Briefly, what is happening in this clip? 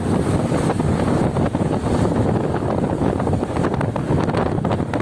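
Wind buffeting the microphone of a moving motorcycle: a steady, fluttering rush of noise with the bike's running sound beneath it.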